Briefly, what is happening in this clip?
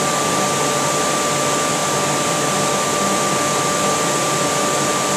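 Forge blower pushing air into a coal forge fire: a steady rush of air with a constant whine over it, the blast driving the fire while two pieces of rebar are heated toward welding heat.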